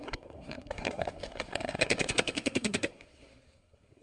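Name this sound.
paintball gun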